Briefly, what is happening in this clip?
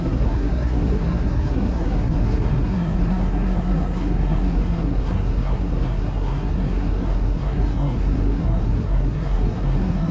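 Vehicle driving at a steady speed: a continuous engine hum with tyre and road noise.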